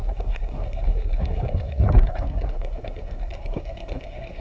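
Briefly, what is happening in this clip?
Sea water sloshing and rushing around a GoPro camera held in the water from a moving sailboat.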